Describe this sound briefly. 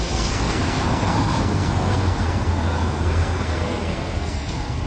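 Street traffic: a motor vehicle passing.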